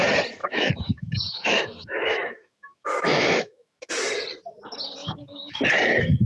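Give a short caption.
A person breathing hard while exercising.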